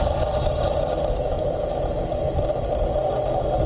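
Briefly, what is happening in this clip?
Electric off-road skate's drive motor and wheels running on asphalt.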